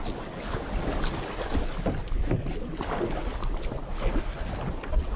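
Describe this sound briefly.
Canoe being paddled hard from a standing start: repeated paddle strokes splashing in the water and knocking on the plastic hull, over a steady rumble of wind on the microphone.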